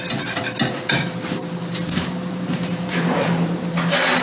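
Wire whisk clicking and scraping against a stainless steel saucepan of gravy as the whisking stops, with a sharp click about a second in. Then a faint steady hum, and a brief noisy clatter of utensils about four seconds in.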